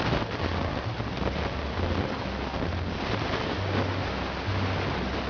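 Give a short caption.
Wind buffeting the camcorder's microphone, a loud, rough rush that covers the parade's own sound.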